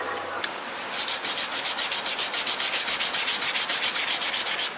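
Small brush scrubbing a steel billhook blade in soapy water: quick, even back-and-forth strokes, about eight or nine a second, starting about a second in and stopping shortly before the end.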